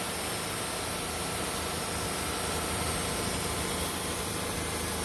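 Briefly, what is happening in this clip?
A portable band sawmill's engine runs steadily under load while the band blade cuts a board off a cant.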